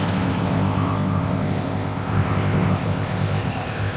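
Steady engine hum and road noise heard from a moving vehicle in traffic.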